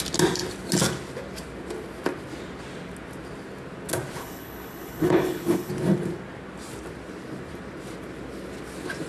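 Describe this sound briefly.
Small neodymium magnetic balls clicking and clattering as they are snapped together and pulled apart by hand, in irregular sharp clicks, sometimes several in quick succession.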